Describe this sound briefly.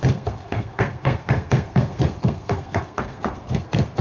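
Kitchen knife chopping banana heart on a plastic cutting board.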